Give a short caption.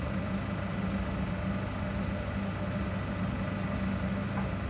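Charnwood DS10/20 drum sander and its dust extractor running steadily with no board under the drum: an even motor hum with a rush of air.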